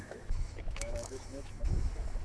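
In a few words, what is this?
wind noise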